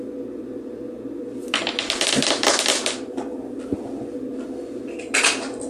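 A deck of tarot cards being shuffled: a rapid run of crisp card clicks about one and a half seconds in, lasting just over a second, followed by two short rustles of cards being handled.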